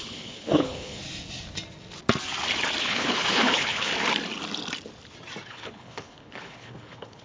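Water pouring and splashing for about two and a half seconds, starting with a knock a little over two seconds in, followed by a few light clinks.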